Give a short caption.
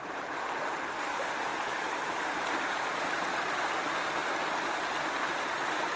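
A small forest stream cascading over rocks.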